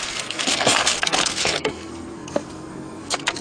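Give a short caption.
Clinks, rattles and scrapes of old clock parts being handled: the metal movement, loose chains, bezel glass and wooden case are moved about in several short bunches.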